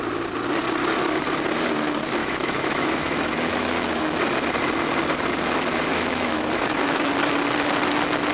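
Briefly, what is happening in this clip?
Honda ATC185S three-wheeler's single-cylinder four-stroke engine running as it rides along a dirt trail, its pitch rising and falling with the throttle.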